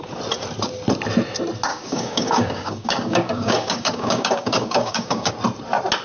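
Irregular metallic clicks and taps, several a second, as a steel clutch line is worked by hand through a car's engine bay, knocking and catching against the parts around it.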